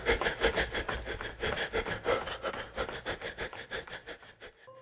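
Rapid rhythmic pulsing from the film's soundtrack, about six pulses a second, fading out steadily. A faint steady tone comes in near the end.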